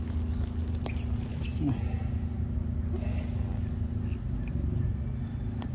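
A short call falling in pitch about two seconds in, over a steady low hum, with a few sharp clicks.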